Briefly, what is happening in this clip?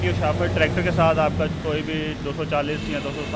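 Men talking in conversation over a steady low hum.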